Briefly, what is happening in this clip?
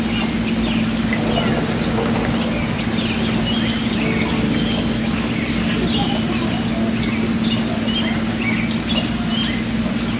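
Birds chirping in short, scattered calls over steady running water, with a steady low hum underneath.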